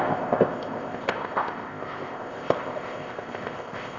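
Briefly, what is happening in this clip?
Fireworks going off: about four sharp bangs spread through, over a constant background crackle of firecrackers.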